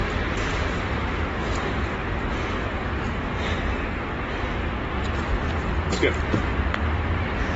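Steady outdoor background noise with a low rumble, and a few faint ticks and a brief short sound in the second half.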